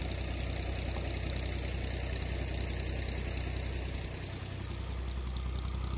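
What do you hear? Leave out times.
Tractor diesel engine running steadily at a fast idle, driving a tubewell pump through a flat belt and pulley.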